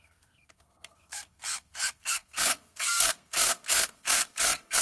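A hand tool worked back and forth on wood, about three scraping strokes a second, starting a little over a second in.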